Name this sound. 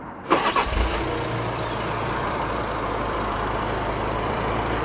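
pickup truck engine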